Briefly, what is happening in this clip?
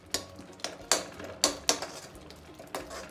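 Metal slotted spatula knocking and scraping against a metal kadhai while stirring thick masala: about ten sharp, irregularly spaced clicks.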